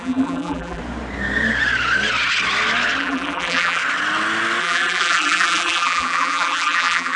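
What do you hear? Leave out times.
BMW E34 M5 drifting.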